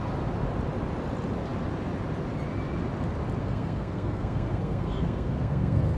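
Wind buffeting the camera microphone in an open square: a steady low rumble and hiss, a little gustier near the end.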